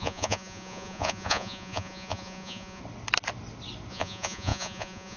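Irregular sharp crackles and snaps, several a second in clusters, with faint bird chirps behind them.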